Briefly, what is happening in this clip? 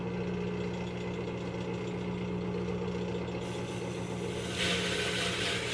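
Wood lathe spinning a thin maple dome while a gouge takes shavings off its top, a dense steady shaving noise.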